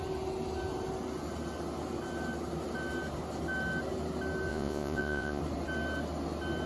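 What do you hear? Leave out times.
Marine Travelift mobile boat hoist travelling with a motor yacht slung beneath it.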